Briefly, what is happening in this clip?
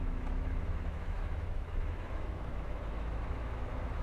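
Heavy truck's diesel engine running at low speed, heard from inside the cab during slow maneuvering.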